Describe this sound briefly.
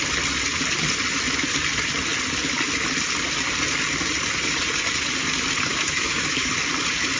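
Steady rush of running water in a shallow creek, even and unbroken.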